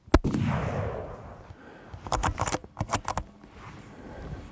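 A single rifle shot about a third of a second in, its report echoing away for about a second. About two seconds later comes a quick run of sharp metallic clicks as the bolt of the scoped bolt-action rifle is worked to chamber another round.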